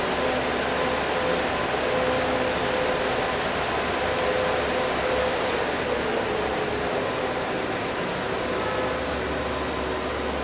Los Alpes Cll. 30 entre Cra.82C y, Belén, Medellín, Antioquia, Colombia - MetroPlus, estacion Los Alpes.
Es un paisaje muy contaminado auditivamente, donde hace alarde el constante bullicio humano y la maquinaria destinada para el transporte. Lo cual opaca casi totalmente la presencia de lo natural y se yuxtapone el constante contaminante transitar humano.